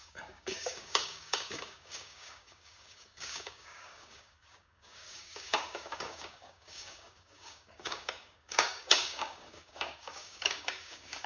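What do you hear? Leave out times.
Irregular hard plastic clicks, knocks and rattles from a Snap-on pressure brake bleeder tank being handled while its locking-tab lid is worked loose.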